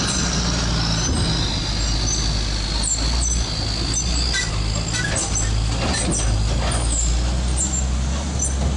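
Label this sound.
dump truck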